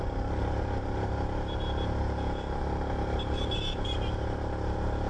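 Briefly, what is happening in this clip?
Motorcycle engine running steadily under way.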